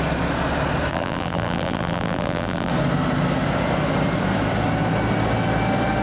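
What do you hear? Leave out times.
Fire engine's diesel engine idling steadily.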